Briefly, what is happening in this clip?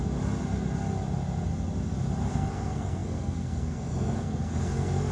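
ATV engine revving hard as the quad ploughs through deep mud and water.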